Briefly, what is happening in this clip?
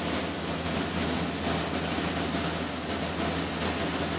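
A boat's engine droning steadily under a constant rush of wind and water as the boat moves along.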